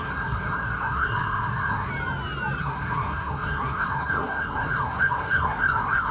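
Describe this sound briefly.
Several police car sirens wailing and yelping at once, their rising and falling tones overlapping, over a low engine rumble.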